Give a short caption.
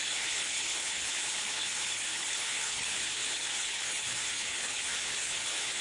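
A band sawmill's blade running steadily through a teak log, a continuous hiss of sawing over the machine's running motor.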